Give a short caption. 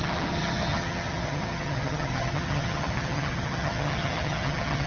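The heavy diesel engine of a truck-mounted crane running steadily at idle.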